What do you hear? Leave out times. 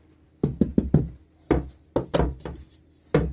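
MDF disc and offcut being picked up and handled on a wooden workbench: a series of short knocks and clatters.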